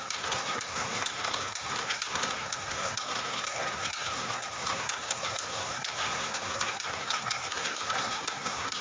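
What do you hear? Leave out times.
Cashew processing machine running steadily, with a steady whine and a dense, continuous rattle of split cashew shells and kernels.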